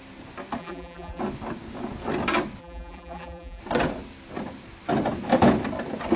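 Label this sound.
packaging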